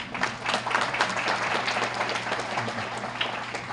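Audience applauding, starting at once, fullest about a second in and thinning out toward the end.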